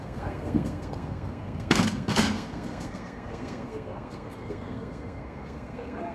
schauspiel köln - vor der vorstellung, aussen / before the show, outside
menschen warten auf den beginn der vorstellung, 4711 glockenspiel im hintergrund
people waiting for the show, 4711 chime in the background